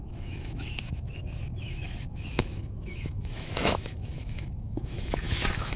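Hands scraping and pushing dry, gravelly soil around a cabbage transplant to cover and firm it in: faint rough scuffs with a few short sharp clicks of small stones, the loudest scuff a little before the 4-second mark.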